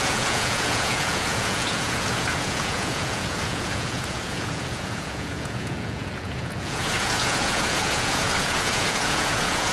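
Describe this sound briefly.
Steady rain pattering on a window pane.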